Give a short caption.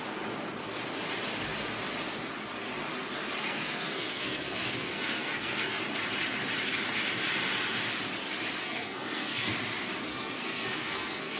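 Water spraying steadily from a handheld hose sprayer into a dog's wet coat and onto a stainless steel tub, a hiss that swells and eases as the spray moves.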